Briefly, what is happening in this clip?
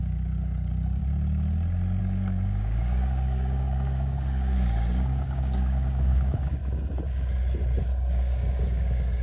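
Small crawler bulldozer's diesel engine running hard as it pushes dirt, its pitch dipping and recovering several times under load.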